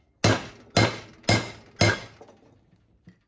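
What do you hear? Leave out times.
Hand hammer striking a steel chisel held against the old bearing on a Chrysler 8 3/4 drive axle shaft, to work the bearing off.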